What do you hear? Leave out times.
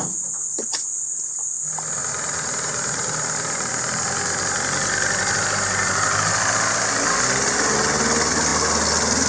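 Insects keep up a steady high-pitched drone while scattered knocks and clunks sound from gear being handled in an aluminium jon boat.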